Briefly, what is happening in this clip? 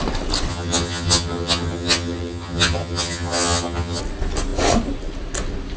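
Close-miked chewing and wet mouth smacks from eating rice and curry by hand, with many short clicks and a few longer soft squelches.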